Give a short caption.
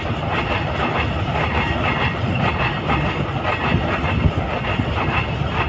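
Freight train's open wagons rolling past at speed, their wheels clacking steadily over the rail joints.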